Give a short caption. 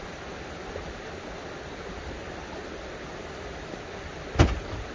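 Steady rush of running spring water.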